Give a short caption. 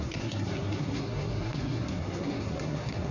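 A cat crunching dry kibble.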